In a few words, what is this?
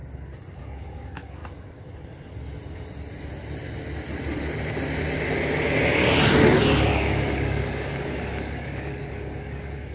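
vehicle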